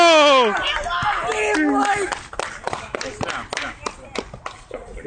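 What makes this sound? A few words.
human voice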